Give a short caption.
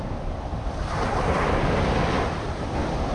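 Ocean surf breaking on a beach.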